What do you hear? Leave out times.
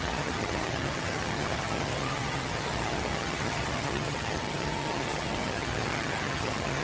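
Steady rush of water from a FlowRider surf simulator, its sheet of water pumped at speed up the padded slope.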